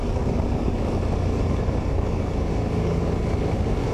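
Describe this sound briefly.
KTM 1290 Super Adventure S's V-twin engine heard from the bike while riding, the revs climbing and falling back as it accelerates and shifts, over a steady rush of wind.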